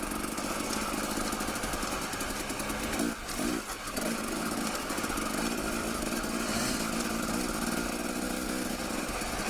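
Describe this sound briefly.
Off-road dirt bike engine being ridden on a trail, its pitch rising and falling with the throttle.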